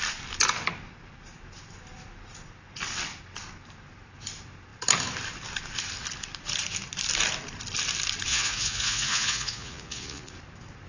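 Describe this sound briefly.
White wrapping paper rustling and crinkling in irregular bursts as it is handled and adjusted around a bouquet.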